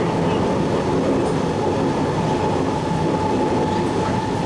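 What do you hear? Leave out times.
Inside an SMRT R151 Alstom Movia metro car running at speed: a steady rumble of wheels on rail with a held whine from the Alstom MITRAC traction equipment.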